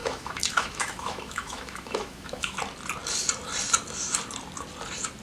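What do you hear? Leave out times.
Close-miked eating of grilled chicken with chilli sambal: steady chewing and biting.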